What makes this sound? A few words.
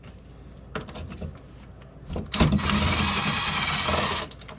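power drill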